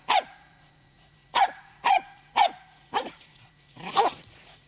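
Finnish Spitz barking at a raccoon dog it is holding at bay: about six short, sharp barks with uneven gaps between them. This steady bay barking signals to the hunter where the quarry is held.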